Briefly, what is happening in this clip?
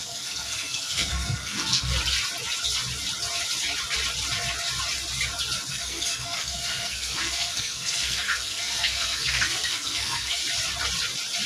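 Kitchen tap running into a stainless steel sink as vegetables are rubbed and rinsed by hand under the stream: a steady rush of water with small irregular splashes.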